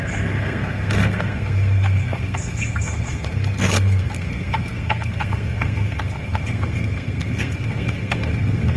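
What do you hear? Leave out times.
Baby monkey sucking on a milk bottle's teat: a scattering of small wet clicks and smacks, with a few louder ones, over a steady high-pitched whine in the background.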